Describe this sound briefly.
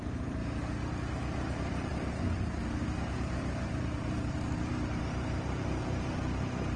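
Kawasaki Prairie ATV's single-cylinder four-stroke engine running steadily while riding.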